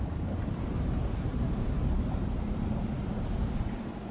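Street ambience: a steady low rumble, with a car driving past over cobblestones.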